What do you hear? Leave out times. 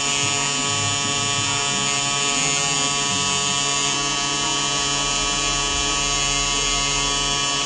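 FK Irons Xion rotary pen tattoo machine running steadily while lining skin: a constant electric hum made of several steady tones.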